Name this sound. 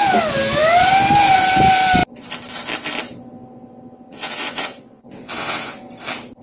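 welder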